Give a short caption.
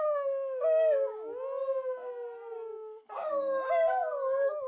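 Australian kelpie howling: four long howls whose pitch wavers and slides down at the ends.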